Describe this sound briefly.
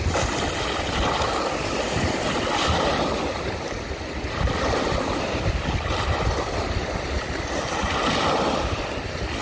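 Small waves breaking and washing over a flat rock shoreline.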